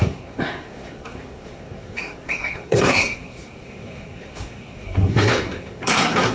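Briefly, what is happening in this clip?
Dishes and pans being handled and set down at a kitchen sink, clattering and clinking several times.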